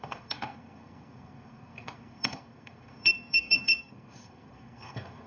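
Computer keyboard keys clicking as a command is typed, then a quick run of four short high beeps, about three seconds in, from the GoPro Hero2 camera answering the command to start recording video.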